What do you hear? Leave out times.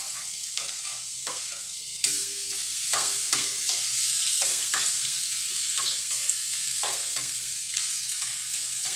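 Chopped garlic sizzling in hot oil in a wok on a gas burner, with a ladle scraping and clacking against the pan as it is stirred.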